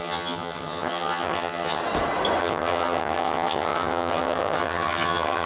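Table tennis ball clicking off the rackets and the table in a long rally: sharp ticks at an irregular pace, over a crowd murmur that swells toward the end.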